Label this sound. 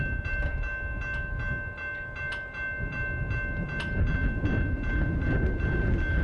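crossing bell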